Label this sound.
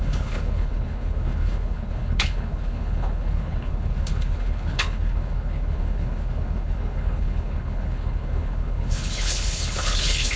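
range hood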